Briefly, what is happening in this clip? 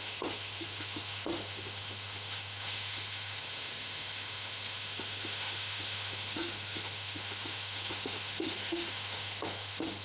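Food frying with a steady sizzle in an aluminium rice cooker pot, stirred with a wooden spatula that knocks and scrapes sharply against the pot.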